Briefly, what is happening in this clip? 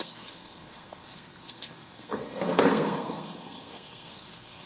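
A steady insect chorus in the background.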